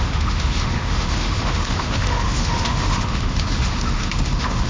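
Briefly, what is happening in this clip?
Water lapping and trickling against a wooden boat on a river, steady throughout, with scattered light ticks and a low rumble underneath.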